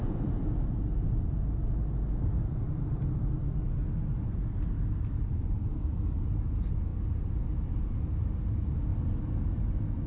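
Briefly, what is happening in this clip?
Road and engine noise inside a Renault Captur cruising on a country road: a steady low rumble.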